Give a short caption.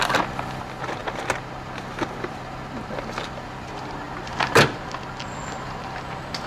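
A car idling with a steady low hum.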